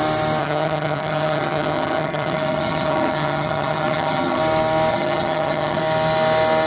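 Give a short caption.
Vintage Mercury Kiekhaefer KE4 7.5 hp two-stroke outboard motor running at a steady throttle while the boat is under way, holding one even pitch throughout, with a hiss of water wash and wind under it.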